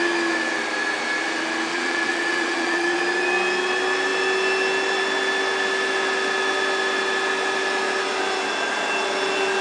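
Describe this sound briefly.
Canister vacuum cleaner running steadily, a continuous motor whine over airflow noise.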